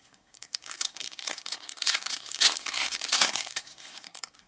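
Foil wrapper of an Upper Deck Series 1 hockey card pack being torn open and crinkled as the cards are pulled out: a run of crackling rustles starting about a second in.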